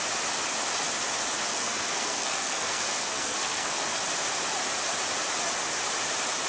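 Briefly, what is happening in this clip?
Dzhur-Dzhur waterfall: water pouring down the cliff into a rocky pool, a steady, unbroken rush.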